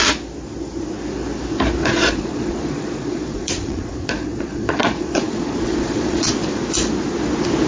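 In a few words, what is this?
scissors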